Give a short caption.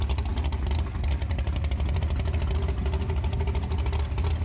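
Car engine running steadily, a loud, even low rumble.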